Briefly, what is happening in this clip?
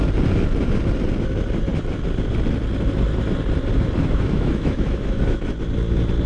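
BMW R1250 GS boxer-twin motorcycle running at road speed, heard from the rider's position under a steady rush of wind and road noise.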